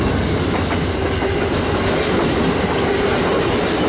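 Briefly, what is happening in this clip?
Amtrak P42DC diesel locomotive sounding its horn in a string of blasts as it approaches, over a low engine rumble.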